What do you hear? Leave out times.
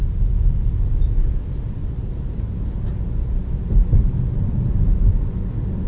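In-cabin sound of a Jeep Compass 1.5 mild-hybrid petrol SUV driving at city speed.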